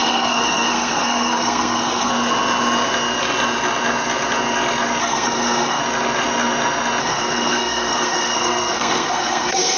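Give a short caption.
Freshly rebuilt 1959 Hobart D300 mixer.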